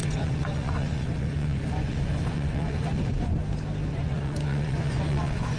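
A steady low hum throughout, with faint distant voices and a few light clicks.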